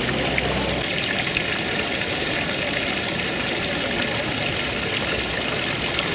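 Water from the spouts of the Fontana del Pantheon, a stone fountain, pouring and trickling steadily into its basin.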